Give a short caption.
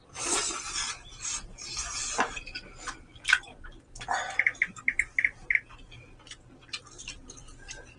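Mukbang eating sounds of jjamppong noodles.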